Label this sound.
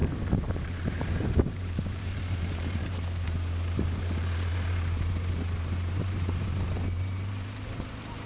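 pickup truck engine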